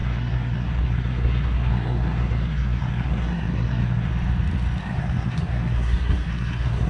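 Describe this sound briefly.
An engine running steadily at an even speed, a low hum that holds throughout.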